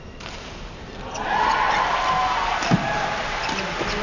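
Badminton doubles rally: sharp racket strikes on the shuttlecock and shoes squeaking on the court floor, growing busier about one and a half seconds in.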